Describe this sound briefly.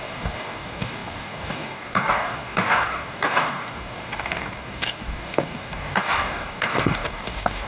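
Hatchet splitting dry wooden offcuts into kindling on a stump.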